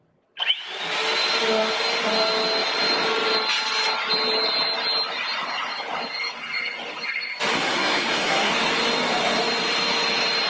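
Bissell PowerForce Compact upright vacuum switching on about half a second in and running loudly, sucking at carpeted stairs through its hose attachment. A steady high whine sits over the rush of air, and the sound steps up abruptly about two-thirds of the way through.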